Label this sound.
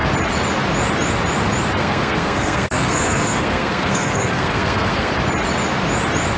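songbird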